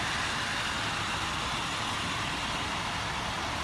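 Fire engines' engines running close by: a steady vehicle noise with a low rumble, no single event standing out.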